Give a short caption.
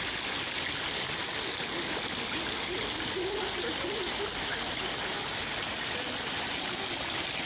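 Water pouring from stone spouts into a pond: a steady splashing rush like a stream.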